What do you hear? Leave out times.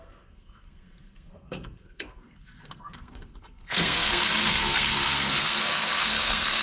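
Metal tools and suspension parts clinking and knocking while a front axle is worked free of a car's hub and steering knuckle.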